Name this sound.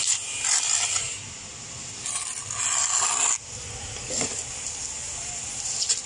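tile tapping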